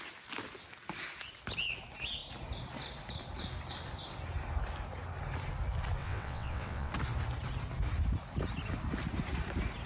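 Footsteps on a rocky trail for about two seconds, then wind rumbling on the microphone under a high, evenly pulsed animal trill that starts with a short rising sweep and repeats several times a second.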